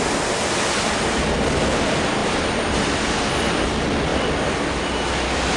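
Steady, even rushing noise of a stamping-press shop floor around a large press fitted with traveling die clamps, with no distinct knocks or clamping strokes.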